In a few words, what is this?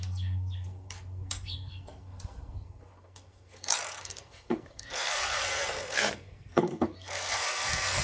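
electric ratchet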